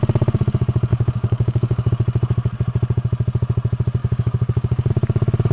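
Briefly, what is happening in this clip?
Honda Vario 150 scooter's single-cylinder engine breathing through an aftermarket stainless Akrapovic-replica slip-on muffler.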